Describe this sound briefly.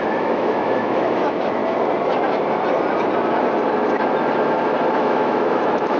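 Diesel railcar running along the track, pulling away from a station.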